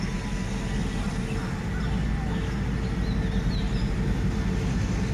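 Diesel-electric locomotive of an approaching train, a CRRC Qishuyan (QSY) unit, its engine a low drone growing gradually louder. A few faint bird chirps sound above it.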